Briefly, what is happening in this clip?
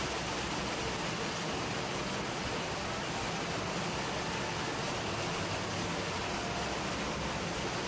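Strong wind with light rain.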